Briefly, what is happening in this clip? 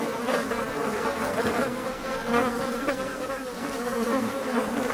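Flying insects buzzing close by.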